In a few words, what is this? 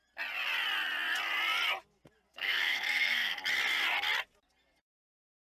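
alpaca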